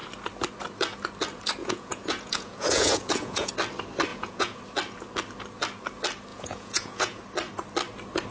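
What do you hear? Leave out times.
Close-miked eating of a large whole shrimp: biting into the shell and chewing.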